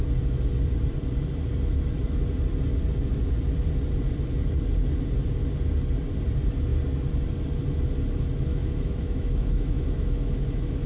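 Steady low rumble of a Mercedes-Benz car driving slowly, heard from inside the cabin, with a faint steady hum above it.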